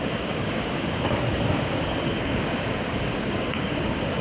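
Steady rush of river water pouring over a small waterfall, an even hiss-and-roar.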